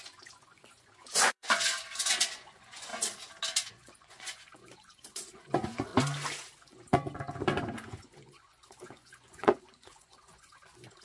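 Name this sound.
water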